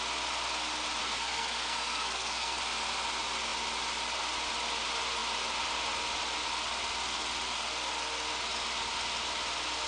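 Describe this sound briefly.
Piper Pacer's 135-horsepower four-cylinder aircraft engine heard from inside the cabin, running steadily at low power.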